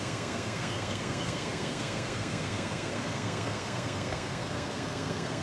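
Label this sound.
rushing noise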